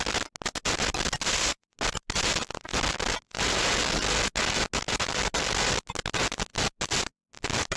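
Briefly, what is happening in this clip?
Loud, even hiss of radio static from an analog FPV video link, cut by many brief dropouts to silence.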